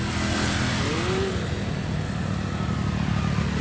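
Motorcycle engines running on the road, with wind rushing over the microphone. One engine revs up briefly about a second in.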